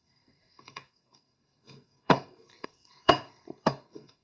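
A few sharp knocks and clinks of hard objects being handled on a kitchen counter, the three loudest coming about a second apart in the second half, with fainter taps between.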